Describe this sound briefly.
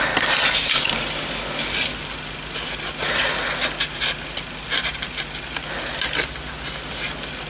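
White cardstock rustling and scraping under the fingers as the box's glued side is pressed and folded into place.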